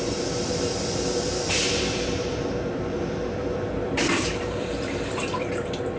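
Stainless steel toilet on an M7 commuter rail car going through its flush cycle: rinse water sprays around the bowl and drains away. A brief loud rush comes about four seconds in and another near the end, over the steady hum of the rail car.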